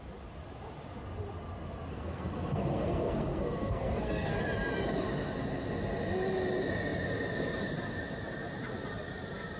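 A train running on rails, its rumble swelling over the first few seconds and easing off toward the end, with a thin high squeal from the wheels and a falling whine near the end.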